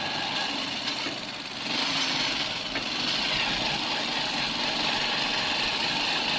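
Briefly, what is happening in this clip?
Engine running and road noise from a vehicle driving slowly along a town street.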